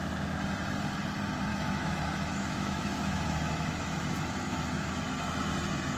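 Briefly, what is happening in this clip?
Rice combine harvester running steadily with a constant engine hum.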